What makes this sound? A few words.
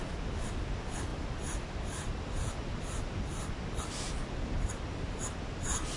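pencil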